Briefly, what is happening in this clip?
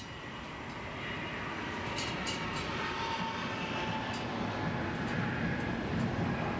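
A passing train.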